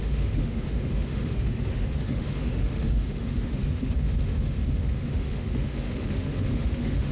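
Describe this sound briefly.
Heavy rain falling on a car's roof and windshield, heard from inside the moving car over a steady low rumble of road noise.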